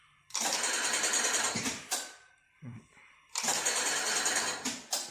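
Auger powder filling machine running in two bursts of about a second and a half, each a dosing cycle started from the foot pedal, each cut off with a short knock.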